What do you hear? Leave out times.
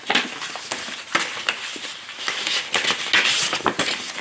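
Paper cards and envelopes being handled and shuffled on a table.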